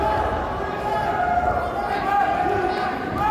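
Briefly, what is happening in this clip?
Overlapping shouts from coaches and spectators echoing in a gymnasium during a wrestling bout.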